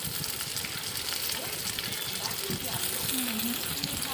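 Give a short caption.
Large green chillies sizzling steadily in hot oil in a kadhai, salted and stirred with a steel spatula.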